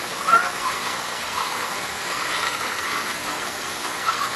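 Shallow freshwater creek water flowing and lapping, a steady faint burble with small irregular splashes. A short high squeak sounds about half a second in.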